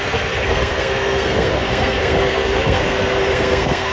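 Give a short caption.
Outboard motor running steadily at speed while towing.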